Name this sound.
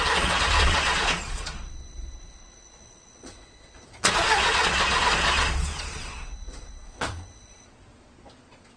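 car engine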